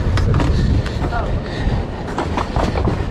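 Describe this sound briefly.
Handling noise from a fabric-upholstered couch section being carried, with the upholstery rubbing against the microphone, a steady low rumble and irregular knocks and bumps.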